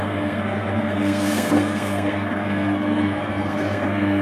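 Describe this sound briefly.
Samsung WW80J5555FWEU front-loading washing machine tumbling a towel in water on its 15-minute quick wash: a steady drum-motor hum with a whine that comes and goes. A brief splash-like hiss.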